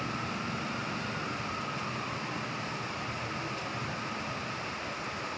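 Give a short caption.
Heavy rain pouring steadily.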